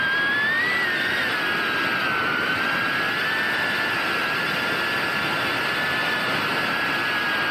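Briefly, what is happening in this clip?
BetaFPV Beta95X V3 cinewhoop quadcopter's brushless motors whining in flight, the high pitch rising and dipping as the throttle changes.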